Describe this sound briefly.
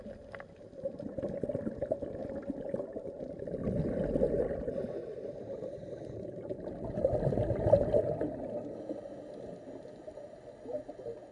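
Scuba breathing heard underwater: regulator exhaust bubbles rushing and gurgling in long swells, with quieter dips between breaths.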